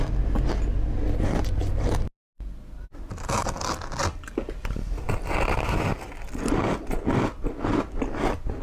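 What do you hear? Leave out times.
Close-miked biting and chewing of powdery refrozen ice blocks: dense, crackly crunching, bite after bite.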